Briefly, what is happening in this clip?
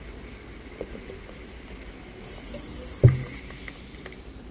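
Cola poured from a can into a glass, fizzing softly.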